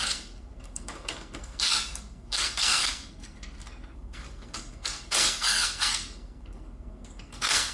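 Cordless impact driver with a socket hammering out 10 mm bolts in five short bursts: the bolts holding the AC condenser to the radiator support coming loose.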